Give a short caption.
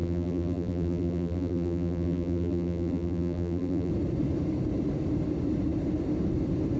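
Steady jet engine and airflow noise inside an airliner cabin during the climb after takeoff.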